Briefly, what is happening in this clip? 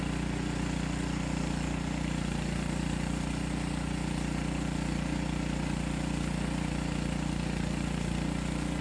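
Small gasoline engine of a portable bandsaw sawmill running steadily at an even speed.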